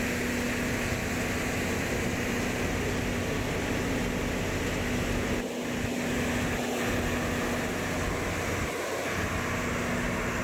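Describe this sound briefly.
Lippmann 4800R portable impact crusher plant running at work crushing shell rock: a loud, steady drone of its diesel power unit and crusher together, with a constant hum under a broad grinding rush.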